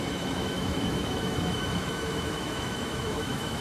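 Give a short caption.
Electric suburban train moving slowly along a station platform.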